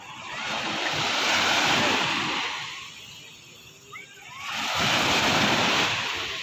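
Small sea waves breaking and washing up the shore twice, each surge swelling up and fading away over a couple of seconds.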